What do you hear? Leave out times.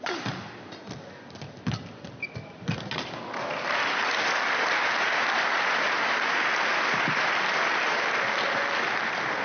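Badminton rally: rackets strike the shuttlecock about a dozen times at an irregular pace.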